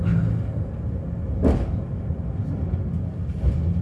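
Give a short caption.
Hakone Tozan funicular cable car running downhill with a steady low rumble, broken by two sharp clunks.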